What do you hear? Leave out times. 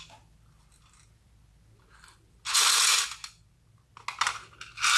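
A plastic storage case handled, opened and closed, with loose sequins and small plastic beads rattling inside it in a series of irregular bursts.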